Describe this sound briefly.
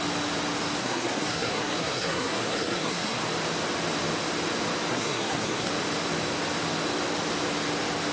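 Busellato Easy Jet CNC panel machining centre's equipment running steadily: a constant loud rush of air with a low hum and a thin high whine.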